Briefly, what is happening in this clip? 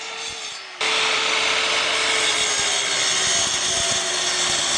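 Electric miter saw cutting an acacia handle blank, its motor whine sagging in pitch under load.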